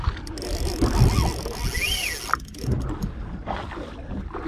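Wind and water noise on board a fishing boat at sea, over a steady low rumble, with one short high chirp that rises and falls about two seconds in.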